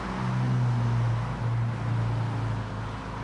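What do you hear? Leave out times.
Street traffic: cars passing on the road.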